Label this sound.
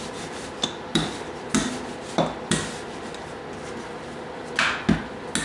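rolling pin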